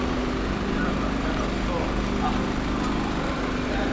Japan, Tokyo, Suginami City, Kōenjiminami, 三井住友銀行高円寺ビル - Koenji at night
This recording was taken while strolling around Koenji in the evening.
22 April 2012, 14:28